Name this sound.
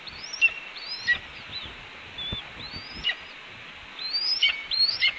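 hawk chick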